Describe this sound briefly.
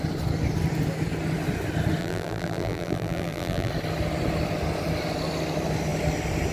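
Boat engines running with a steady low drone over a steady hiss of wind and water.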